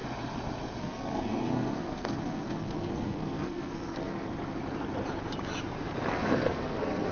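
Inboard engine of a classic wooden speedboat running steadily under way, mixed with the steady rush of water along the hull.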